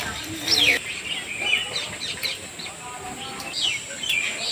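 Small birds chirping faintly: many short, quick calls that each slide downward in pitch, repeated at irregular intervals.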